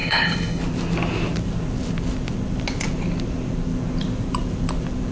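A few light clicks and taps from a glass jar of Dijon mustard being handled: its lid coming off and a metal spoon knocking against the glass as mustard is scooped out. The sharpest clicks come just after the start and about two and a half seconds in.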